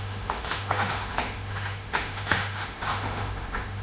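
Scissors cutting slits into scrapbooking paper, a series of faint short snips about every half second.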